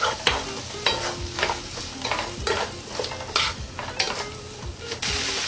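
Wooden spoons stir-frying sauce-coated eggplant, beef and onion in a nonstick frying pan, with repeated scrapes and taps against the pan over a sizzle. The sizzle turns louder and denser about five seconds in.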